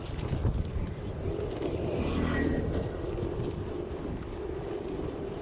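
Wind noise on the microphone and road noise from a bicycle ride, swelling briefly about two seconds in.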